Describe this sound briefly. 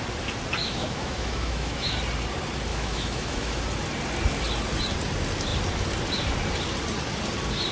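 Fish burgers and green asparagus sizzling steadily on a gas grill's griddle plate. A few sharp clicks of the turning utensil against the plate.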